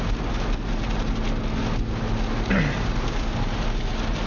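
Car interior noise at road speed in heavy rain: tyres hissing on wet tarmac and rain on the bodywork over a steady engine drone in fourth gear.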